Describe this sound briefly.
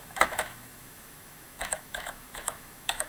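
Computer keyboard being typed on: sharp key clicks in short, irregular runs.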